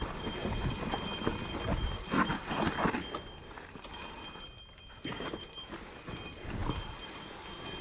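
Kenevo SL e-mountain bike rattling and clattering on a rough dirt singletrack descent, its tyres crunching over loose dirt and rocks, with an irregular knocking and some metallic jingling; the noise eases briefly about four and a half seconds in.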